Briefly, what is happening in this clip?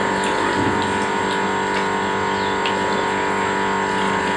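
A steady machine hum made of several fixed tones, with faint chewing and a few sharp clicks from two Abyssinian cats eating out of a steel bowl.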